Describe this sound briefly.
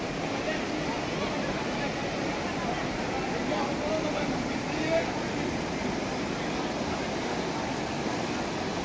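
Fast-flowing floodwater rushing steadily through a flooded street, a continuous even rush of water.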